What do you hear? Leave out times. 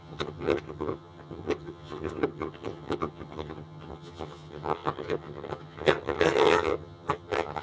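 Hard plastic lid, frame and pole pieces of a collapsible camp trash can being handled and taken apart.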